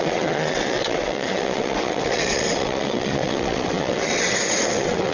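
Sea surf washing on the rocks, with wind on the microphone. The hiss swells twice, and there is one sharp click about half a second in.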